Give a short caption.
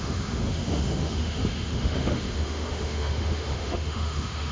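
Long-tail boat's engine running steadily at cruising speed, a constant low drone, with wind and water rushing past the microphone.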